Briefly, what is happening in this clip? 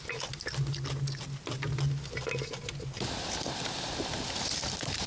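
Hands packing cut vegetable strips and garlic cloves into an earthenware jar: soft taps, clicks and rustles of handling.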